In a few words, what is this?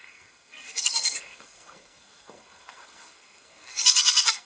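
goat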